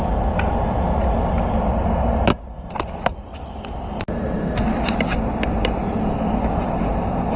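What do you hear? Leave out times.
Spray booth air-handling fans running: a steady rush of moving air with a low hum.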